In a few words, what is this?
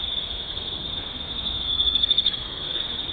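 insects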